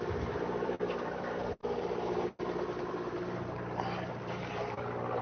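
Fishing boat's engine running steadily, a low even hum.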